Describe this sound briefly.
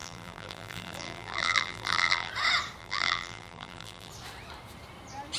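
Animal calls.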